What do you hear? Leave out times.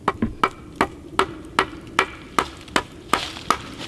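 Hatchet chopping a stick on a wooden stump used as a chopping block.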